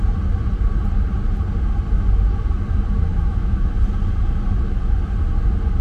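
Steady low engine rumble with no breaks or sharp knocks.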